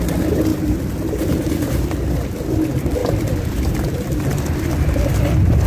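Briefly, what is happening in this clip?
A flock of Pakistani high flyer pigeons cooing steadily in their aviary.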